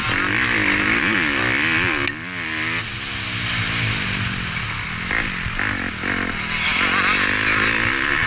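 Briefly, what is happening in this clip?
Motocross bike engine revving up and down as it is ridden, its pitch rising and falling again and again with throttle and gear changes. The sound drops off sharply for a moment a few times.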